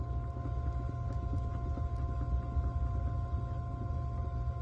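Electric pottery wheel running at a steady speed with a low rumble and a steady motor whine while clay is thrown on it.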